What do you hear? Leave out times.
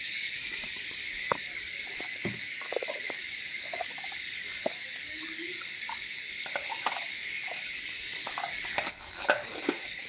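A steady chorus of insects chirring, with scattered clinks and knocks from hands handling nesting camping cookware and a knife on a wooden board.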